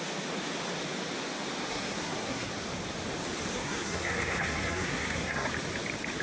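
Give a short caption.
Ocean surf breaking and washing up the beach, a steady rush of waves and foam.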